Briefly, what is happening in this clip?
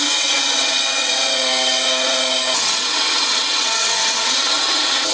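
Belt grinder running with its abrasive belt grinding a 1084 high-carbon steel dagger blank to profile. There is a steady grinding hiss over a few steady motor tones.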